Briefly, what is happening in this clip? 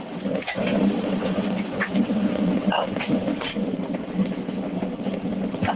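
Dishes being washed by hand at a kitchen sink: sponge scrubbing and scattered knocks and clinks of ceramic bowls, a plate and cutlery, over a steady low hum.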